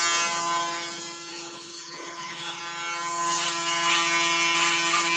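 Electric hair clippers running with a steady hum while cutting a fade at the side of a man's head. The cutting hiss gets louder in the second half.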